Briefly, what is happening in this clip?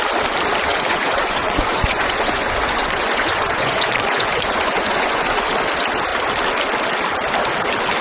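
Shallow mountain stream running over stones and small rapids: a steady rush of water with no breaks.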